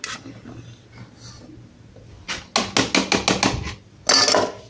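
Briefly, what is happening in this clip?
Hand working through rice and water in a metal pot, grains and fingers scraping and knocking against the pot's sides in irregular strokes.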